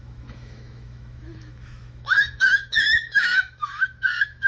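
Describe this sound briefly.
A baby squealing with laughter.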